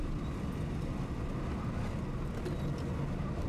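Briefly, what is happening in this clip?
Car driving at speed, heard from inside the cabin: steady engine and road noise.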